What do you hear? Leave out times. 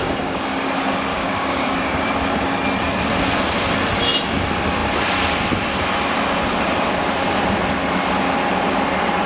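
Liebherr R980 SME front shovel's diesel engine and hydraulic system running steadily under load, with a constant whine, while it works the bucket.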